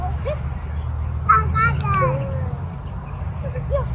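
A toddler's high, wordless vocal sounds, a few short squeals and babbles, the longest about halfway through, over a steady low rumble.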